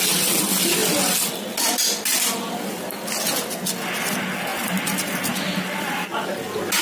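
Metal cake-decorating tools scraping across soft whipped-cream frosting as the cake is smoothed and combed, with a few sharp metallic clinks of the knife and scraper, about two seconds in and again near the end.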